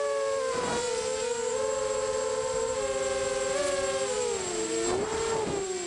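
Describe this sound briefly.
A multirotor drone's electric motors and propellers whining in flight, heard from the onboard camera. Several close tones drift up and down against each other as the motors change speed to steer the craft, over low wind rumble on the microphone.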